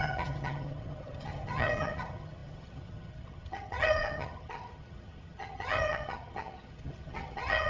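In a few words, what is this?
animal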